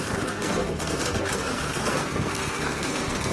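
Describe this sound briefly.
Hard plastic toy wheels of a ride-on train and a plasma car rolling over asphalt: a steady rough rumble with small clicks and rattles.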